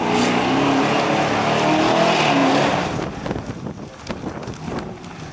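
An off-road buggy's engine revving hard as the buggy races over rough ground, its pitch rising and falling with the throttle. It is loudest about two to three seconds in, then fades as the buggy moves away.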